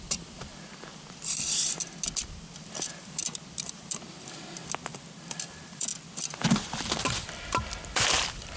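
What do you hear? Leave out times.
Pieces of split firewood knocking and clacking together as they are handled and set down by hand, with crunching and rustling between the knocks.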